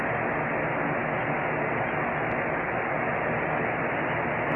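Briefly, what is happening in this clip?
A steady, unchanging hiss like static, with a faint hum beneath it.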